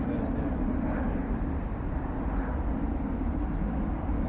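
Boeing 777-300's jet engines running at taxi power, a steady low rumble.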